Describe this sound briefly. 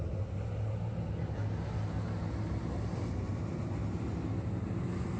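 Dirt-track stock car engines racing around the oval, a continuous engine drone from the field.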